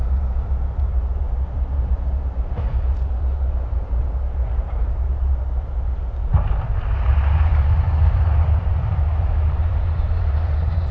Tempelhofer Feld, Berlin, Deutschland - excavation work
around one of my favourite places, excavation work has started, an artificial pond for water management will be built. drone and hum of machines, and the motorway is quite present too today because of south west wind.
(Sony PCM D50, Primo EM172)
Berlin, Germany, December 2013